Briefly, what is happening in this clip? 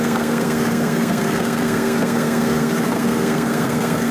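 A Cessna 150's Continental O-200 four-cylinder engine and propeller droning steadily in flight, heard from inside the cockpit, with a constant hum and no change in power.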